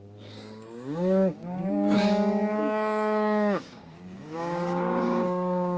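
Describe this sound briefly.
Red Angus cattle mooing loudly, several long drawn-out moos one after another.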